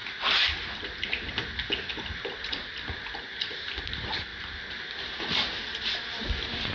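American Staffordshire terrier × American bulldog puppies playing and chewing in their bed: scattered small clicks, scratches and paper rustles over a steady hiss, with two louder short sounds, about half a second in and about five and a half seconds in.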